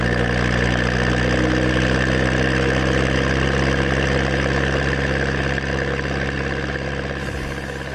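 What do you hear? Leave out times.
Zetor 7245 tractor's four-cylinder diesel engine running.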